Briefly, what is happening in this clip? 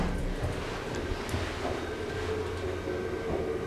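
2007 ThyssenKrupp hydraulic elevator travelling down one floor, a steady low hum from the hydraulics and the car's ride, nice and quiet.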